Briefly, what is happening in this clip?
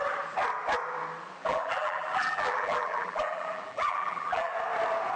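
Samoyed yipping and barking in play, one high call after another almost without a pause.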